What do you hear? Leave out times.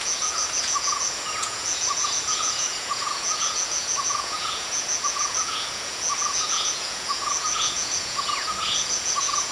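Forest insect chorus: high trills in short repeated bursts.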